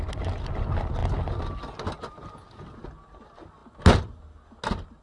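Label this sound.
vehicle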